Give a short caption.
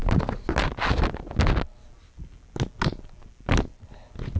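Thick homemade glue slime being poked and squeezed by hand, giving a quick run of sharp clicking and crackling pops.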